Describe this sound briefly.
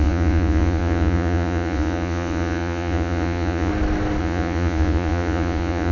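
RC model aerobatic plane's motor and propeller, heard from a camera on board, running at a steady high-pitched drone.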